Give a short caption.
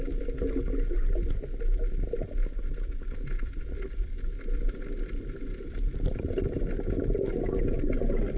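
Muffled underwater noise picked up by a submerged camera: low water rumble and gurgling from movement in the water.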